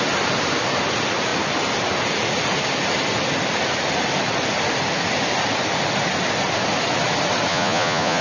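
A steady, even hiss of forest background noise with no distinct sounds standing out.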